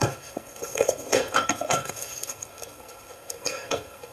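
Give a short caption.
Scattered light clicks and metallic knocks as the lid of an MSR Pika teapot is pressed into place and its folding handle is raised and handled.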